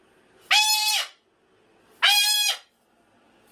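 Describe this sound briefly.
Moluccan cockatoo screaming.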